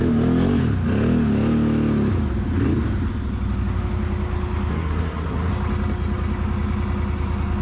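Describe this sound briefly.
Can-Am ATV engine revving hard while churning through deep mud, its pitch rising and falling again and again.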